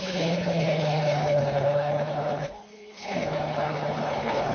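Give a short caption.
Hand-held immersion blender running in pulses, chopping coriander leaves, garlic, onion and chillies in its beaker: a loud motor whir with a steady hum.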